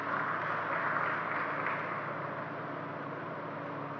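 Steady background noise with a low hum running under it, a little louder in the first couple of seconds, with no speech.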